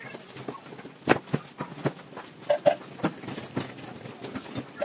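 Scattered light taps and knocks of plywood pieces being handled and set down on a workbench, with a few short squeaky chirps a little past halfway.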